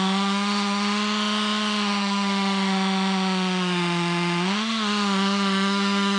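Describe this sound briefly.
Ported Stihl MS361 two-stroke chainsaw with a 24-inch bar and 33RS84 chain cutting through a big oak round at full throttle, its pitch sagging slightly under load a couple of times.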